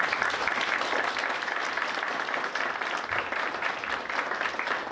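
Audience applauding: many hands clapping in a steady round.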